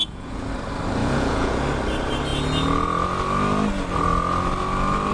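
BMW G 310 GS single-cylinder engine pulling away and accelerating, its pitch rising over the second half. A steady high-pitched tone sounds over it from about halfway, with a brief break.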